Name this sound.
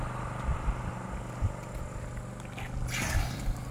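car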